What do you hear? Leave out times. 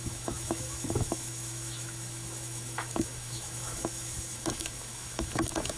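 Scattered light clicks and taps over a steady low electrical hum.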